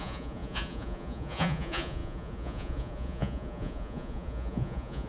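Handling noise: scattered light clicks and rustles, about six in all, as small toy items are moved and set aside, over a low steady hum.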